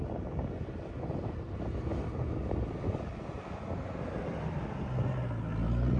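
4x4 SUV engine pulling hard up a soft sand dune, getting louder as it approaches and settling into a strong steady drone as it passes close near the end, with wind buffeting the microphone.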